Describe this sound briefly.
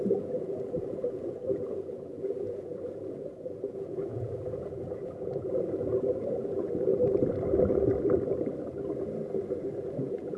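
Underwater sea sound picked up by a submerged camera.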